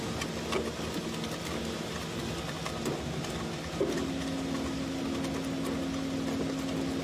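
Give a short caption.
Wood shredder running steadily, its bladed rotor grinding wood blocks into chips with a constant mechanical noise.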